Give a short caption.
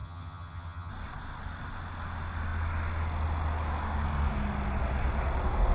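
A vehicle approaching.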